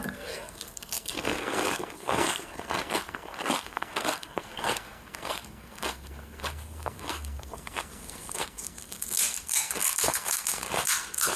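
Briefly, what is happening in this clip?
Crisp panipuri shells cracking as they are broken open by fingers and crunched, with chewing between.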